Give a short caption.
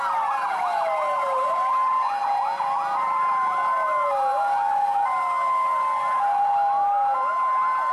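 Several emergency-vehicle sirens from airport fire-rescue trucks sounding together.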